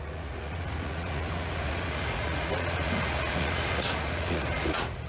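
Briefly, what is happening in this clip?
Steam locomotive standing with a steady hiss over a low rumble.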